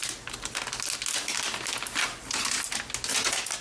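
A foil-and-plastic zip-lock pouch being rummaged through: dense, irregular crinkles and clicks.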